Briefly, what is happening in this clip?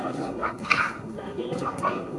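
Several children's voices calling and chattering over one another, with no clear words.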